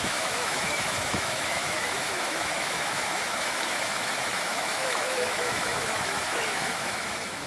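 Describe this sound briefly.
Fountain jets splashing down into a pool: a steady, even rush of falling water, with faint voices of people nearby.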